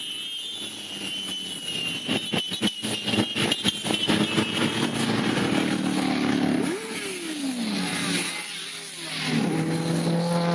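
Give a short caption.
A stream of motorcycles riding past one after another, engines running and revving.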